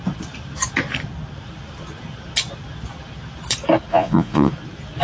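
Scissors snipping fabric strips and the fabric being handled on a cutting mat: a scatter of short, sharp clicks, with a quick run of snips about three and a half to four and a half seconds in.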